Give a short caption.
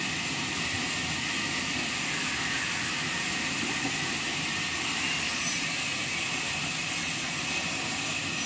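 Large vertical band sawmill running and cutting lengthwise through a log, a steady high hiss of the blade in the wood over the machine's drone.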